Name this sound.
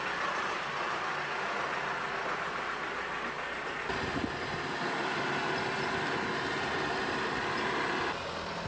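tractor engine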